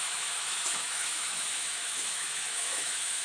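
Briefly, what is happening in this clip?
Chicken pieces sizzling in hot oil in a kadai, stirred with a metal spatula: a steady hiss.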